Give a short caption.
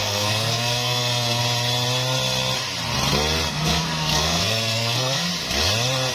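A large two-stroke gas chainsaw cutting through a mahogany log under load, its engine pitch sagging and recovering as the chain bites.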